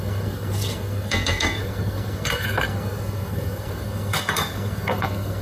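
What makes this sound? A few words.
sizzling food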